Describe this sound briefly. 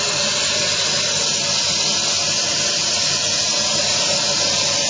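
Plasma cutting torch on a CNC pipe profile cutting machine, cutting through a steel pipe with a loud, steady hiss. Beneath it runs a low, steady hum.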